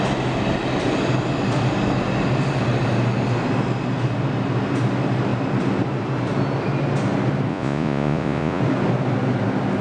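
New York City subway R142 train arriving at a station platform: a steady rumble of steel wheels on rail with a low hum, and scattered clicks as the cars roll past.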